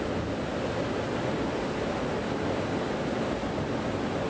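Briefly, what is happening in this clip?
Thyssen escalator running while being ridden downward: a steady, even noise of the moving steps and drive, with no distinct clicks or rhythm.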